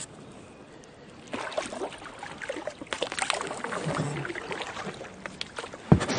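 Dry reed stalks rustling and crackling, with water sloshing, as an inflatable rubber boat is pushed off from a reedy lakeshore; a thump about five and a half seconds in is followed by a brief rush of noise.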